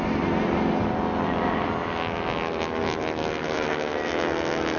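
North American T-6 Texan's nine-cylinder Pratt & Whitney R-1340 radial engine and propeller droning steadily overhead during aerobatic flight. The sound is loud and rich in overtones, its pitch drifting only slightly.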